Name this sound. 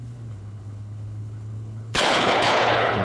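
rifle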